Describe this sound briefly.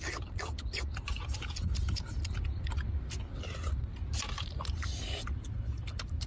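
Close-up eating sounds of cooked duck: wet chewing, lip-smacking and meat being torn from the bones, heard as many small sharp clicks, over a steady low rumble.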